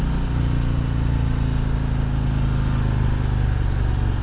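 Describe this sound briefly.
Harley-Davidson Road Glide's V-twin engine under way on a climbing road.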